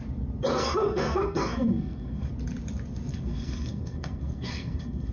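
A person coughing: a quick run of several coughs lasting about a second, starting just under a second in.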